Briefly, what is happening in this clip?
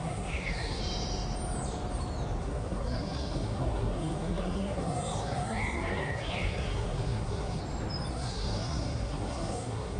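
Morning park ambience: several small birds chirping and calling on and off, over a steady low background rumble.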